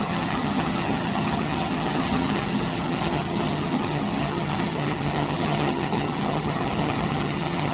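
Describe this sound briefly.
New Holland CSX7050 combine harvester running steadily under load while cutting and threshing: a steady engine drone mixed with the even rushing noise of the header and threshing machinery.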